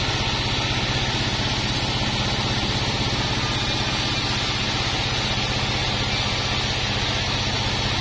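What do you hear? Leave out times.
A 36-inch band sawmill running steadily as a board of wadang timber is fed through the blade and resawn into planks, a constant loud machine sound with no pauses.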